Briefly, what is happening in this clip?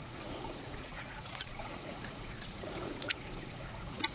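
Steady high-pitched chorus of night insects, crickets trilling in rapid even pulses, with a few faint sharp clicks.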